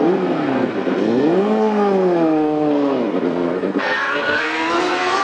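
Formula One car engine running at high revs, its pitch dropping, climbing and dropping again as the car changes speed. About three and a half seconds in, the sound switches abruptly to a brighter, steadier engine note.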